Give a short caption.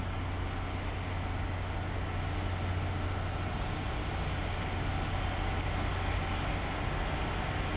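Loram rail grinder train running along the track, a steady deep engine hum under a broad harsh mechanical noise that slowly grows louder as it draws near.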